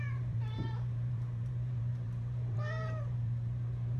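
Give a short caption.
Domestic cat meowing over and over.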